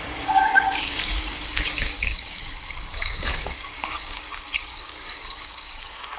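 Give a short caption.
Mountain bike ridden fast over gravel, grass and a leaf-covered dirt trail: wind buffeting the handlebar microphone, with tyre noise and the bike rattling and knocking over bumps.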